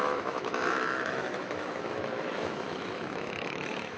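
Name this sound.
motorcycle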